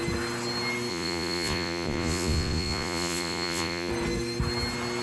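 Canister vacuum cleaner running steadily on a fleece carpet, a constant motor whine over the rush of suction, with a few brief knocks from the nozzle being moved.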